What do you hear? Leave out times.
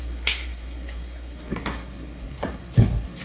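Scattered light clicks and taps of kitchen utensils and cookware being handled.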